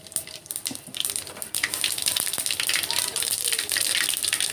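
Whole spices for a tempering sizzling and crackling in hot oil in a steel kadhai, a steady fine sizzle with many small pops. It is quieter for about the first second, then settles into an even crackle.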